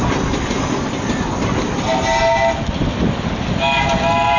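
Miniature steam train running and pulling away with a steady low rumble, its steam whistle sounding a short multi-note chord about two seconds in and a longer, louder blast near the end.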